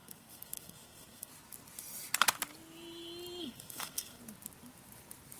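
Large knife clicking and scraping as food is cut on a palm leaf, a few sharp clicks with the loudest about two seconds in. Just after it comes a held, pitched call lasting about a second that drops away at its end.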